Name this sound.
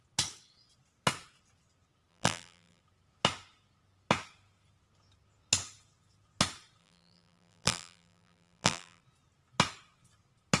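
machete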